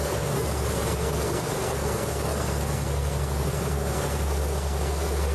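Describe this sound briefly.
Motorboat engine running at a steady cruising drone, with the rush of its wake water along the hull.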